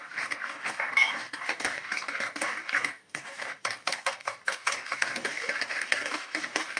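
Wire whisk beating a thin liquid batter in a ceramic bowl: a rapid clatter of strokes against the bowl, breaking off briefly about halfway through.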